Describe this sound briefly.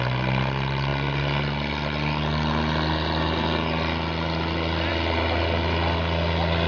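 Tractor diesel engines pulling at full throttle against each other in a tug-of-war.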